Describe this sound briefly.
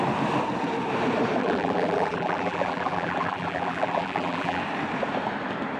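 Turbofan engines of an Embraer E-Jet regional airliner on approach with its gear down.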